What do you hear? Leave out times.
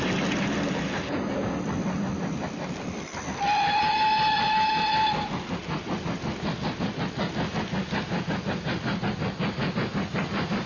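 Steam locomotive sound on a model railway: steady rhythmic chuffing throughout.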